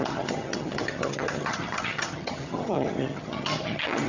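Snooker balls colliding after a shot: a quick irregular run of sharp clicks as the cue ball strikes the balls at the top of the table and they knock into each other and off the cushions. A man's voice comes in briefly about three seconds in, followed by one more click.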